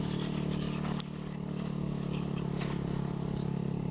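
Honda Grom's small single-cylinder engine running under way, with wind and road noise. About a second in, the engine note dips briefly, then climbs steadily as the bike picks up speed again.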